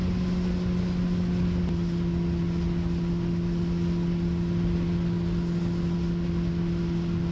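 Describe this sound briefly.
Honda CBR600RR inline-four through a Two Brothers slip-on exhaust, running steadily at highway cruise with wind rush.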